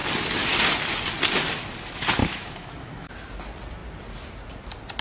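Leaves and branches rustling and dry leaf litter crackling as a fruit-laden branch is pulled down by hand, with one sharp crack about two seconds in. Then it goes quieter, with a few light clicks near the end.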